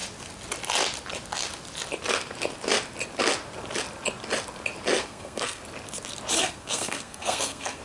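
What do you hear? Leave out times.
Biting and chewing of a crispy deep-dish pizza crust: a run of sharp crunches and crackles.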